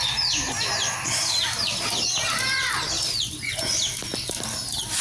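Chickens peeping and chirping: short high-pitched calls repeated several times a second, with a few faint clicks about four seconds in.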